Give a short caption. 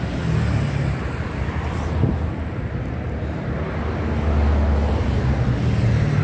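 Road traffic: a steady low rumble that swells and fades as vehicles pass.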